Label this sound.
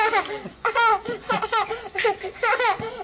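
child laughing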